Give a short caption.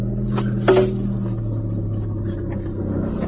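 2008 Mitsubishi Endeavor's 3.8-litre V6 heard from inside the cabin, running steadily at low speed on a dirt trail, with a few knocks and rattles over bumps.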